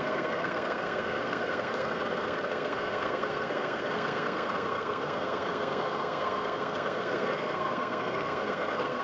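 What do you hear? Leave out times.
Lodge and Shipley manual metal lathe running under power while turning a high-carbon steel hex bar with a carbide insert: a steady machine whine with cutting noise.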